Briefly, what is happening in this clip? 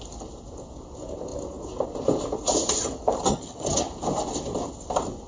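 Papers rustling and being handled.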